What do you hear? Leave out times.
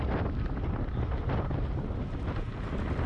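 Steady wind rush buffeting the microphone of a bicycle-mounted action camera at about 27 mph in a racing pack.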